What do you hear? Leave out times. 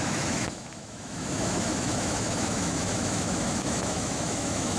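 A waterfall and the white-water rapids below it, rushing steadily.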